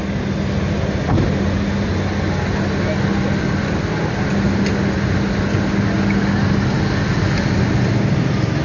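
An engine running steadily with a low, even hum, and a single sharp knock about a second in.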